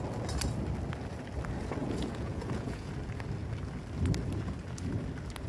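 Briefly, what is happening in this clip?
Rain with a steady low rumble of wind on the microphone and scattered sharp taps of drops.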